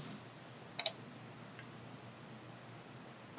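Computer mouse button clicks: one press-and-release click about a second in, and a louder one at the very end, over quiet room tone.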